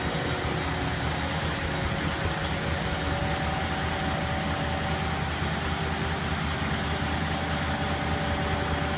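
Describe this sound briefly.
Cat 299D XHP compact track loader's diesel engine running steadily as the machine moves about.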